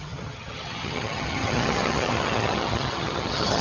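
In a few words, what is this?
ocean waves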